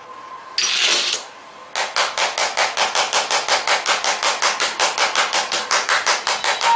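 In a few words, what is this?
screwdriver on glass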